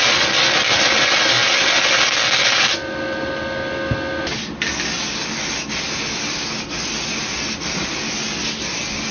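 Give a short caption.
Aerosol spray can of matte paint being sprayed onto a motorcycle front fork.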